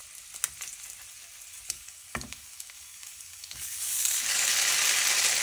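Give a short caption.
Food frying in a pan.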